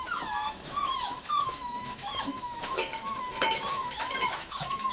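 43-day-old Rhodesian Ridgeback puppies whimpering almost without a break in high, wavering whines, with a few sharp metallic clinks from the tin cans and spoons hanging on their play frame.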